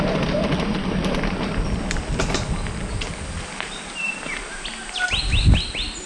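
Mountain bike rolling over a gravel dirt road: tyre crunch and rattle with wind on the microphone, easing off about three and a half seconds in. Birds chirp throughout, with a quick run of about five chirps near the end, at the same moment as a brief low thump.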